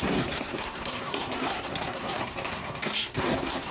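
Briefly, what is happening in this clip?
One-third-scale Galloway hit-and-miss engine running under its own power, belt-driving a scale model grist mill.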